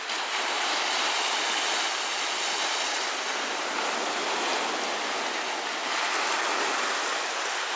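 Small waves breaking and washing onto a sandy beach: a steady rush of surf that swells twice.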